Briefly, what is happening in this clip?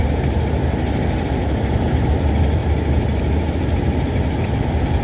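Truck engine idling, a steady low rumble with no change in pitch or level.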